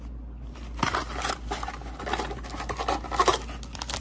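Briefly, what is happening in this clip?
Sealed trading-card packs in crinkly plastic wrappers rustling and crackling as a stack of them is handled.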